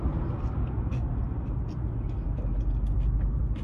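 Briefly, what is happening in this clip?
Close mouth sounds of chewing a piece of battered fried fish, with small wet clicks, over a steady low hum in a car cabin.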